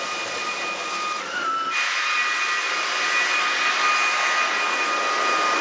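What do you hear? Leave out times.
Cecotec Conga Rockstar 10000 Nebula cordless stick vacuum running over a carpet mat: a steady motor whine over the brush noise.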